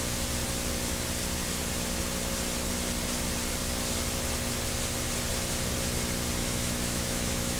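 Steady tape hiss with a low electrical hum underneath, the background noise of a digitized VHS tape.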